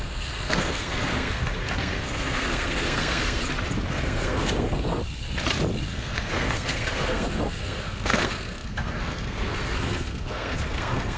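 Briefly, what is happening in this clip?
Wind rushing over an action camera's microphone as a mountain bike descends a dirt jump trail at speed, its tyres rolling over hardpacked dirt and gravel.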